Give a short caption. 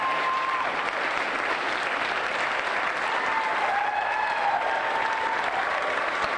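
Large audience applauding steadily, with a few long held cheers rising over the clapping.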